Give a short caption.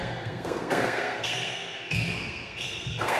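Squash rally.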